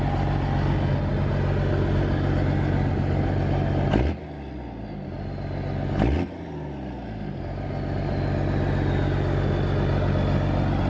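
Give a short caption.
First-generation Dodge Ram's Cummins turbo-diesel engine running steadily.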